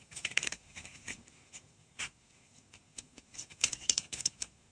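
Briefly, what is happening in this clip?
Young puppies wriggling and mouthing one another on a towel.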